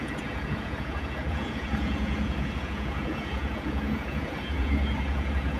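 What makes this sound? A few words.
diesel engine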